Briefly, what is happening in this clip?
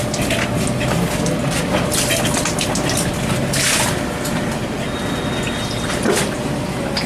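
Outdoor lane ambience.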